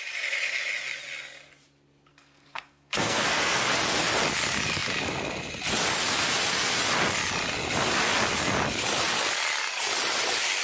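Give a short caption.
Parkside PBH 1500 F6 SDS hammer drill in chisel-only mode with a flat chisel, hammering into a wall.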